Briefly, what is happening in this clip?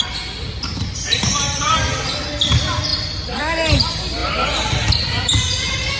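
Basketball bouncing on a hardwood gym floor during a game, with players and spectators calling out throughout. Everything echoes in the large hall.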